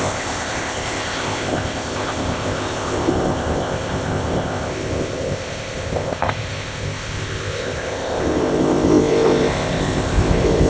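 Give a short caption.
Engine of a moving road vehicle running steadily, with wind rushing over the microphone and road noise.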